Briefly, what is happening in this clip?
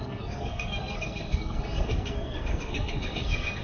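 Many birds chirping and calling in short repeated notes over a steady low rumble.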